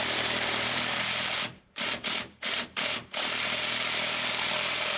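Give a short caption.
Cordless drill-driver running against a log wall: a few short trigger blips.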